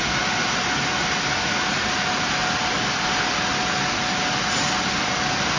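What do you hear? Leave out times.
Production line for flat micro spray irrigation tube running: a steady mechanical hum and rush with a constant faint high whine, the machinery at an even speed throughout.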